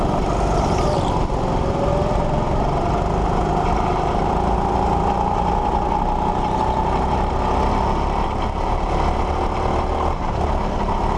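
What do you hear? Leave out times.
Go-kart driving laps at speed, heard from on board: a steady rumble with a whine that rises and falls in pitch as the kart speeds up and slows through the corners.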